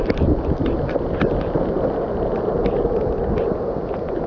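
Hurricane wind blowing across the microphone as a steady low rushing rumble, with scattered sharp ticks.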